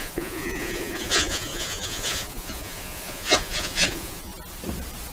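Stiff bristle brush scratching across canvas as it spreads acrylic paint in back-and-forth strokes. The first stroke, right at the start, is the loudest, with fainter strokes about one and a half seconds in and a couple of short ticks later.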